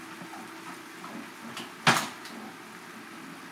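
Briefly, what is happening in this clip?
Vegetables and frozen leftover rice frying in a hot enameled cast iron skillet.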